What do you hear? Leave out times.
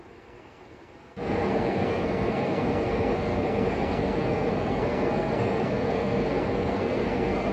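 Passenger train on an electrified line rolling past.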